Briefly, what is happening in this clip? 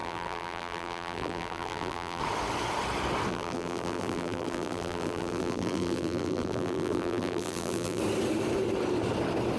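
Freightliner M2 garbage truck driving, heard from its rear riding step: the diesel engine runs steadily and tyres swish on wet pavement.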